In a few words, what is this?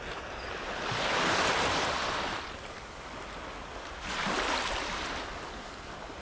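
waves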